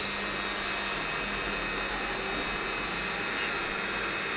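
Electric rotary tool with a flexible shaft attachment running steadily at a lowered speed setting, an even motor hum with a faint whine.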